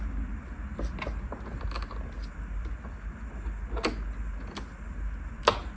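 A few scattered light clicks and taps of hands handling the plastic body of an upturned Roborock S7 robot vacuum and a plastic bag, with a sharper click near the end.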